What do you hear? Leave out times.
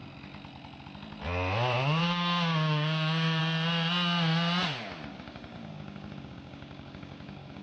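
Two-stroke chainsaw idling.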